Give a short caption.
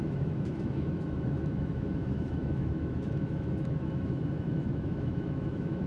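Steady cabin noise inside a jet airliner in its climb: a constant low rumble of engines and airflow with a few faint steady hums.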